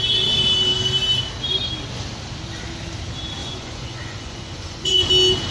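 Road traffic runs steadily, with a vehicle horn sounding for about a second and a half at the start and a short, louder toot near the end.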